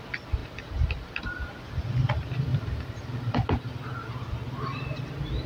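Scattered clicks and snaps of the plastic clips on a laptop's bottom cover as it is pried loose along its edge, with a sharp double snap a little past halfway.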